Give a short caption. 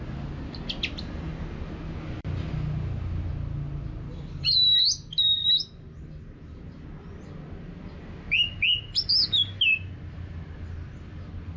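Caged orange-headed thrush (anis merah) singing.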